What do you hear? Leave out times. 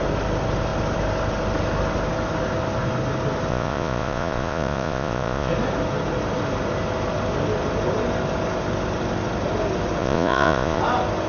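A steady machine hum with a few held tones that does not change.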